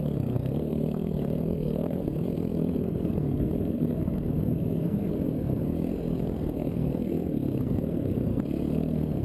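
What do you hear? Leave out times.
Honda CRF450R dirt bike's single-cylinder four-stroke engine running hard under load, heard from a helmet-mounted camera, steady and muffled.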